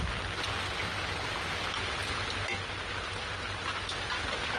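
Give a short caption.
Steady rain falling, with a low steady hum underneath and a few sharp ticks.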